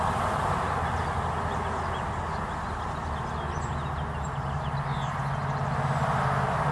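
Steady hum of background traffic, with a low drone swelling near the end, as of a vehicle passing. Faint, short, high calls of small birds come through a few times in the middle.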